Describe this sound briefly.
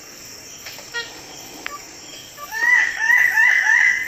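Lesser bird of paradise calling.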